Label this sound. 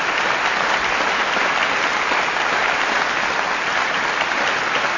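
applause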